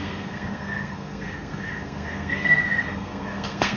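A person softly whistling a wavering, broken little tune, loudest a little past halfway, over a low steady hum. A sharp click near the end.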